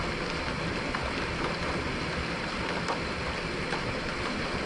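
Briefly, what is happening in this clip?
Steady rain falling.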